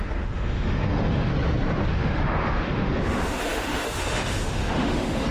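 Wind rumbling on the camera microphone: a loud, steady, deep rumble that drops away sharply near the end.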